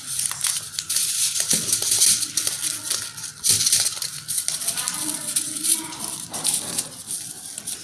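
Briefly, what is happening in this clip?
Small paper seed envelope rustling and crinkling as it is handled and opened, with a few light knocks.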